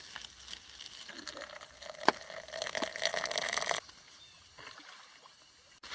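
Hot water poured from a kettle into bowls of oats and a metal mug with a tea bag, a splashing trickle that grows louder, with one sharp click about two and a half seconds in. The pouring stops abruptly about four seconds in, leaving faint outdoor quiet.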